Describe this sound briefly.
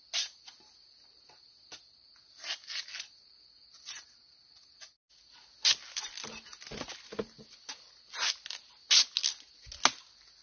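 Steady high-pitched insect drone.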